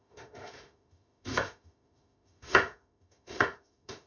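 Chef's knife cutting through an onion onto a wooden cutting board: a soft cut early on, then three sharp chops about a second apart.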